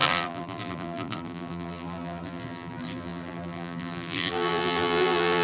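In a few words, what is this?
workshop noise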